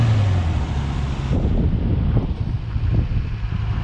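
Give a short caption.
Nissan Skyline R34's RB25DET NEO turbocharged 2.5-litre straight-six being revved.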